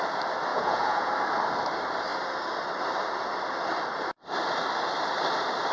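Steady road and tyre noise inside a moving car's cabin at highway speed, an even rushing sound. It cuts out completely for an instant about two-thirds of the way through, then resumes.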